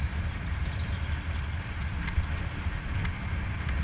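Steady low rumble of wind buffeting the microphone of a helmet-mounted camera on a moving road cyclist, with a few faint ticks.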